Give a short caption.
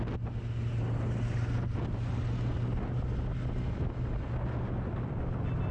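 Kawasaki Z900's inline-four engine running while riding, with wind rushing over the microphone.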